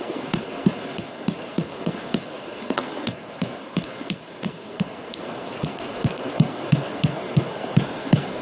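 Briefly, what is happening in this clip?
Condor Bushlore bushcraft knife, a carbon-steel blade, chopping into the trunk of a small live tree.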